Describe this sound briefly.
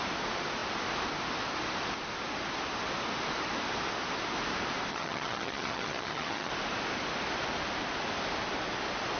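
Iguazu Falls' cascades pouring: a loud, steady rush of falling water.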